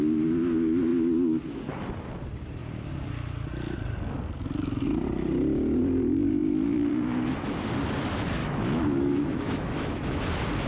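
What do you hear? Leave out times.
Honda CRF450R single-cylinder four-stroke motocross engine under hard riding, revving up and falling back with the throttle and gear changes, heard from on board the bike.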